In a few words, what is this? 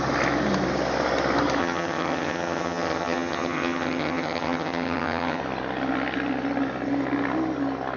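model train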